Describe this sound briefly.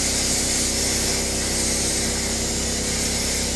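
Motor-driven air tool working at the carburettor: a steady motor hum under loud rushing air. The air comes in a quick run of short blasts.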